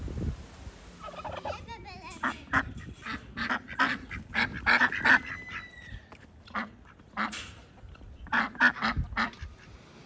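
Ducks quacking, many short quacks in quick runs, with a pause in the middle.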